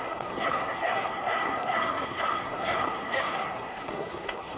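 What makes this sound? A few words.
dog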